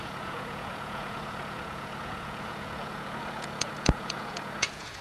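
Tractor engine idling with a steady low hum, with a few sharp clicks near the end.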